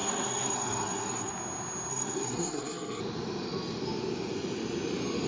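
Radio-controlled model jet's engine running: a rushing noise with a high whine over it, the whine rising in pitch from about halfway through.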